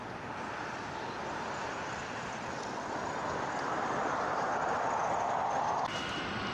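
Steady noise of a distant approaching freight train mixed with road traffic, swelling over several seconds, then dropping suddenly about six seconds in, after which a faint thin tone holds.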